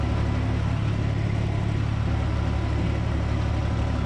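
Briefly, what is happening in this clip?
Universal U445 DT tractor's diesel engine running steadily, heard from inside the cab, while the tractor pulls a rotary tiller through garden soil.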